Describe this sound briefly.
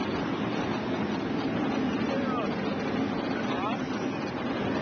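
Jet airliner heard inside the cabin from a window seat.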